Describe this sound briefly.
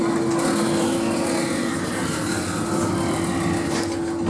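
Passenger lift running between floors, heard from inside the car.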